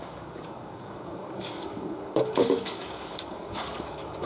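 A few gulps of beer drunk from a can, about two seconds in. About three and a half seconds in, the aluminium can is set down on a glass tabletop with one sharp clink.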